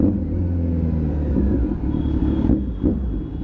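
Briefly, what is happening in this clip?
Kawasaki Z900's inline-four engine through an aftermarket Arrow exhaust, revved in repeated blips at low road speed, the pitch rising and falling.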